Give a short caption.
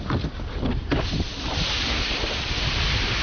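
Wind buffeting an action camera's microphone with the hiss of water spraying off a wakeboard riding across a lake.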